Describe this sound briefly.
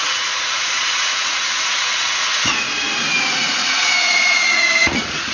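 Power drill with a hole saw cutting through the wall of a plastic tub: a steady grinding rasp.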